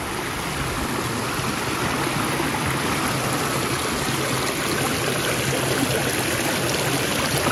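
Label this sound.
creek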